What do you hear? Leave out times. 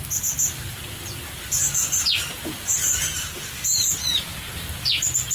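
Several small aviary birds calling: short, sharp downward-sliding notes and quick runs of high chirps, scattered irregularly, sometimes overlapping.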